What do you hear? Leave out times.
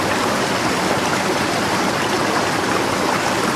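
Steady rushing of a flowing stream.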